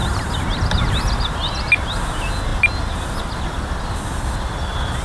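Wind buffeting the microphone in a low, steady rumble. Small birds chirp in quick, short notes over the first few seconds, with two brief high peeps about two and three seconds in.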